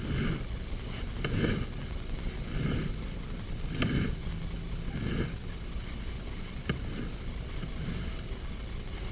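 Low rumbling handling noise from the sewer camera rig, with soft swells about once every second and a quarter that fade out about five and a half seconds in, and a single sharp click a second later.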